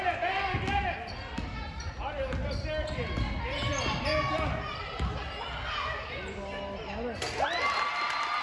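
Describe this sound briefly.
Live sound of a girls' basketball game in a school gym: a basketball bouncing on the hardwood floor amid players' and spectators' voices calling out.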